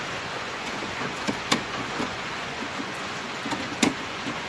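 Steady hiss of light rain falling, with a few small clicks and taps from hands working on the TV panel's frame; the two sharpest clicks come about a second and a half and about four seconds in.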